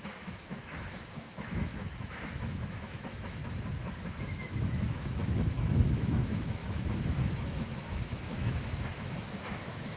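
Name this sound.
steam locomotive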